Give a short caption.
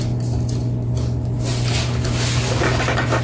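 Lock pick and tension tool clicking and scraping inside an old Adlake railroad lever padlock as the levers are worked.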